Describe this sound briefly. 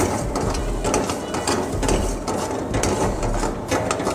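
Steel ladle scraping and clacking against a steel kadai as a thick masala gravy is stirred, a quick run of scrapes and clicks that keeps going.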